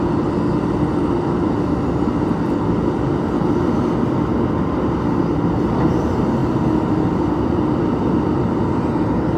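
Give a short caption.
JCB backhoe loader's diesel engine running steadily under load as its backhoe arm digs soil and swings it into a tipper truck.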